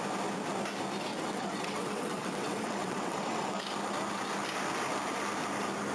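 A fire engine's motor and pump running steadily at a structure fire: a loud, even rush with a constant low hum.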